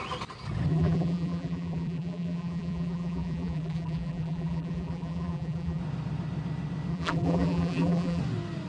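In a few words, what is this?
car engine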